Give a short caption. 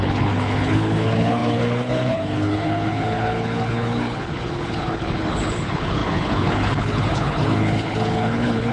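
BMW M3 E92's 4.0-litre V8 breathing through a full Akrapovic exhaust, heard from inside the stripped cabin at full-speed track driving. It climbs in pitch again and again as it pulls through the gears, with brief breaks at each upshift.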